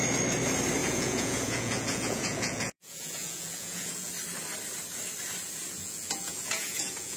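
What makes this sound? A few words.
steam locomotive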